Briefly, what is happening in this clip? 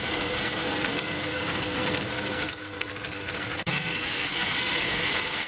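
Myford lathe running, turning an aluminium blank with a lathe tool: a steady motor and drive sound with a few held tones under the cutting noise.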